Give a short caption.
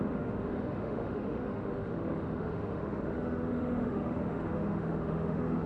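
Petrol engines of a Husqvarna LTH 174 lawn tractor and a towed ATV flail mower running steadily while mowing grass, an even, unbroken engine drone.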